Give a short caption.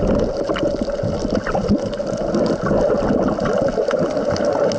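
Choppy sea water lapping and splashing against a camera held at the surface.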